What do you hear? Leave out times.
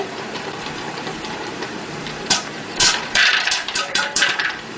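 Popcorn popping in an electric popcorn popper with a clear dome.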